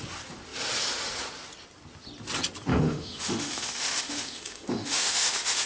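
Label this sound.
plastic bag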